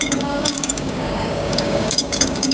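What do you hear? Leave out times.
Irregular light metallic clicks and clinks of a steel tape measure and hand tools handled against the metal rollers and frame of a machine, over a steady faint hum.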